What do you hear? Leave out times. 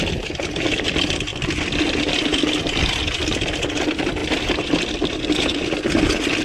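Mountain bike rolling down a rocky trail: a steady mechanical buzz with the bike rattling and clattering over the rocks throughout.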